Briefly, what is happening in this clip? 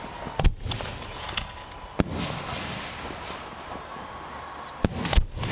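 Aerial fireworks fired from 4 to 6 inch mortars.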